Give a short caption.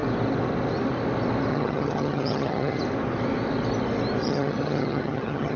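EMD diesel-electric locomotive engines running steadily with a low, even rumble that slowly grows a little fainter. Small birds chirp over it.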